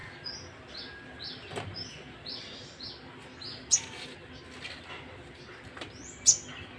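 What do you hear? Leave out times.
Caged sogon songbird singing.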